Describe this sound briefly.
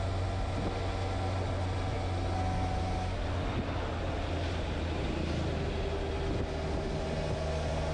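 Motorcycle engine running steadily while riding.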